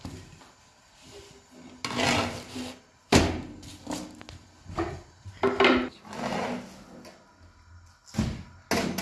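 A long thin wooden rolling pin handling thin flatbread dough: irregular wooden knocks and taps with short rustling swishes of the dough sheets, the sharpest knocks about three and eight seconds in.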